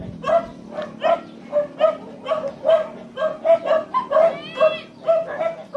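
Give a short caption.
A dog barking.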